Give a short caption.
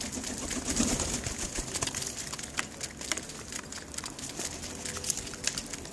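Feral pigeons cooing now and then while pecking seed from an open hand, with a steady patter of small pecking clicks.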